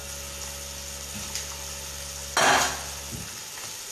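A metal pot lid clanks once against a pan about two and a half seconds in and rings briefly, after a faint knock. A steady low hum in the background cuts off shortly after the clank.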